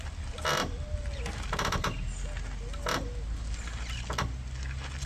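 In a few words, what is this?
swing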